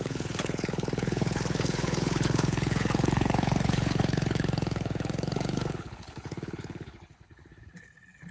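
Honda motor scooter's small engine running close by as the scooter pulls away, its sound dropping off sharply about six seconds in.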